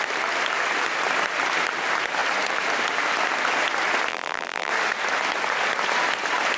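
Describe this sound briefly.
Large audience applauding steadily: many hands clapping densely without a break.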